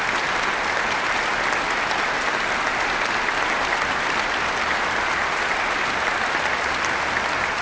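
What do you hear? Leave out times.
Audience and orchestra applauding steadily in a concert hall, a sustained ovation that holds at one level throughout.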